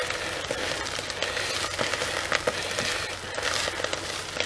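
Chopped wild garlic and onion sizzling steadily in oil in a small pan as the leaves wilt, with light clicks and scrapes of a utensil stirring them.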